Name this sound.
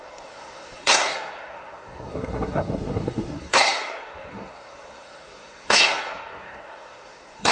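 pistol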